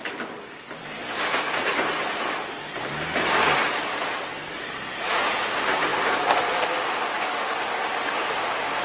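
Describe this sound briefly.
Ford Transit's engine revving again and again while its rear dual tyres spin on a wet, muddy surface.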